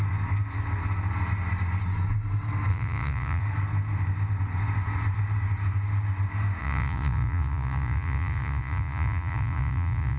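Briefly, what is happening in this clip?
Abarth 500 Assetto Corse race car heard from inside the cabin, its turbocharged 1.4-litre four-cylinder engine running hard under racing load, mixed with road and wind noise.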